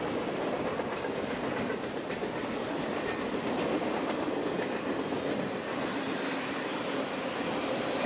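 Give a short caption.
Norfolk Southern freight locomotive sounding its multi-note horn chord in two long blasts as it passes close by.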